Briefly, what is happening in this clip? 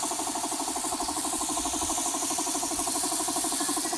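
Air compressor running steadily with a constant pulsing hum, under the hiss of a siphon-feed spray gun spraying a finish coat onto wood. The hiss wavers slowly as the gun sweeps across the surface.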